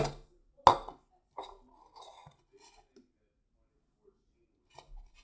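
A clear bowl set down on a tabletop: two sharp knocks about a second into the clip, followed by lighter clinks and handling noise and a faint click near the end.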